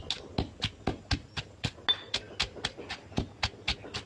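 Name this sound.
mortar and pestle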